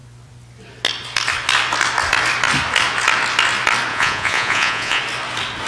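Audience applauding, starting suddenly about half a second in and tapering off near the end. One person's louder claps stand out about three times a second.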